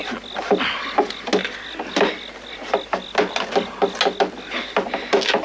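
Irregular series of sharp knocks and clatters, two or three a second, over the faint hum and hiss of an old film soundtrack.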